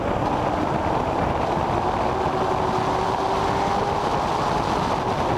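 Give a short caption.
Late model stock car's V8 engine running at racing speed, heard from inside the car over heavy road and wind noise.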